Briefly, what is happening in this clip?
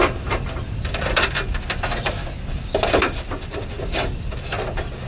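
A hand screwdriver driving a screw into the headlamp trim of a 1986 Ford F-150, with irregular scraping and clicking of metal on metal as the screw is turned.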